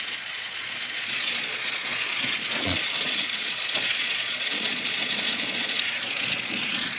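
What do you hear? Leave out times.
Gas blowtorch flame hissing steadily as it heats a small steel pin held in a vise, ready for bending.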